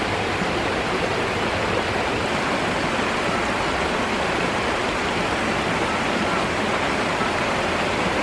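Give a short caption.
Shallow stream water running over rocks in a small waterfall: a steady, unbroken rush of water.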